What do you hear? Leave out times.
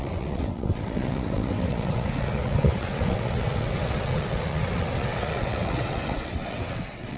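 Surf breaking and washing up a sandy beach, with wind buffeting the microphone as a steady low rumble.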